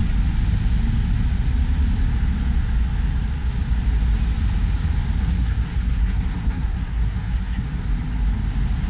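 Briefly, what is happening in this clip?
Steady low rumble of road traffic.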